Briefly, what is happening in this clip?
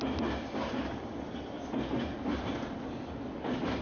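Train running, heard from inside a carriage: a steady rumble with repeated clicks as the wheels pass over rail joints.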